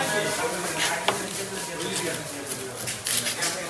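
A large knife cutting through a black pomfret on a cutting board, with a few sharp knocks of the blade, about a second in and again after three seconds.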